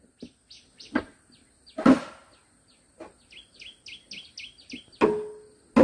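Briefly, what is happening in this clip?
Irregular knocks and clacks of bamboo being worked with hand tools, some strokes sharp and loud, with pauses between bursts.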